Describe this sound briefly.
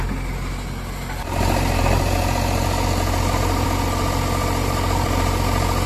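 Diesel engines of farm tractors and a JCB 3DX backhoe loader running steadily.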